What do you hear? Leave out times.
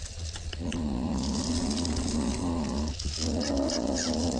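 Cat meowing in two long, drawn-out calls.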